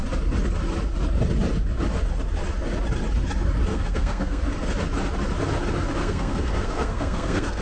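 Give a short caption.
Bus on a highway: the engine runs under continuous road and tyre rumble.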